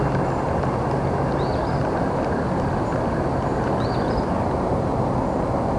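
A small bird giving a short chirp three times, about two seconds apart, over a steady outdoor hiss. A sharp click sounds near the end.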